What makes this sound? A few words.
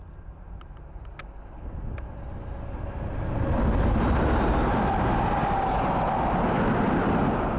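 diesel train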